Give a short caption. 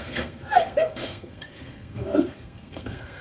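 Noodles slurped and air sucked in sharply through the mouth in two noisy bursts, with short strained vocal sounds in between: people eating very hot spicy noodles.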